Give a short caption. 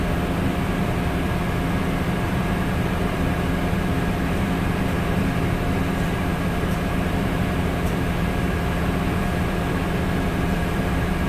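Pickup truck engine idling steadily with the hood open, an even hum with a few constant tones that holds unchanged throughout.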